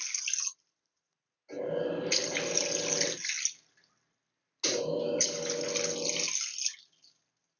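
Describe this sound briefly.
Electrolux LTE06 top-loading washing machine agitating a load in its wash cycle.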